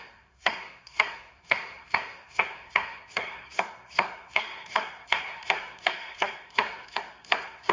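Kitchen knife slicing an onion into thin strips on a wooden cutting board: even, sharp knocks of the blade on the board, about two a second at first and quickening to nearly three a second.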